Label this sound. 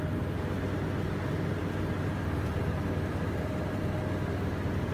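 riding mower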